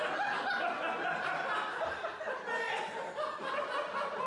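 A roomful of people laughing, loud and sustained, with many voices overlapping.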